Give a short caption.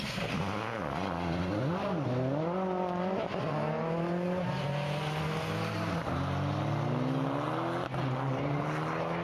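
Rally car engines revving hard through gear changes, the pitch climbing and dropping again and again as the cars accelerate and brake through the chicanes, with a faint squeal of tyres.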